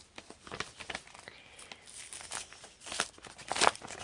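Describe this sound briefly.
Paper envelope being torn open and handled: irregular tearing and crinkling rustles of paper, some louder than others.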